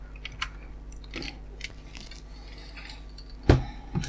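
Small hand screwdriver tightening a screw into the metal chassis of a die-cast scale model, with faint scratchy clicks and creaks from the screw and tool, and one sharper click near the end.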